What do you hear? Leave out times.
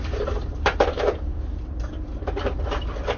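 Scattered clicks and knocks of something being handled, over a low steady hum.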